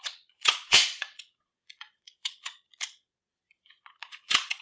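Walther P38 pistol being worked by hand as it is taken down: a series of sharp metal clicks and clacks from its slide and parts, loudest about a second in and again near the end.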